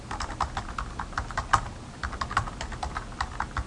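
Computer keyboard typing: a rapid, uneven run of keystroke clicks as a short phrase is typed out.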